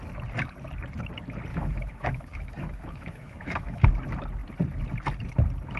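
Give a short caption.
Kayak being paddled with a double-bladed paddle: repeated paddle strokes splashing in the river, with water washing along the hull, heard close up from the kayak's deck. A few strokes splash louder than the rest.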